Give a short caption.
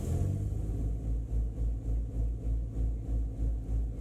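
River boat's engine running with a heavy low drone.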